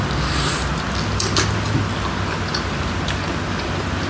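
Soft chewing of corn on the cob, with a few faint wet mouth clicks, over a low steady hum.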